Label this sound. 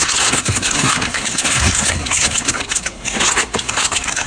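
plastic wrap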